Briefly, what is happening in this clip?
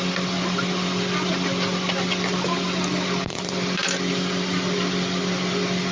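Small ticks and scrapes from a utility knife and a cardboard box being handled and cut.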